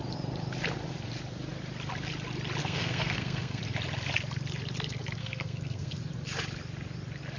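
Water trickling and dripping from a woven bamboo scoop basket worked through shallow pond water, with a few sharp rustles and clicks, over a steady low hum.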